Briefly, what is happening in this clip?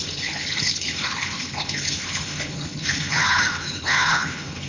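Small steel cup clinking and tapping against a drip coffee maker's filter basket as coffee powder is tipped in.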